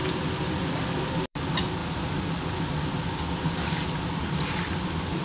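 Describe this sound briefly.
Minced garlic sizzling as it deep-fries in a wok of hot oil over a gas burner, a steady hiss over a low hum.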